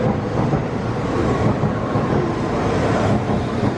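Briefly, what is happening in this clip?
Shinkansen bullet train moving along the platform.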